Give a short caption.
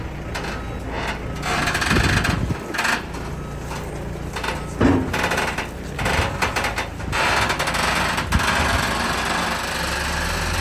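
Engine of the vehicle hauling a cabin cruiser on a hydraulic boat trailer, running steadily at low speed, with scattered knocks and rattles from the rig.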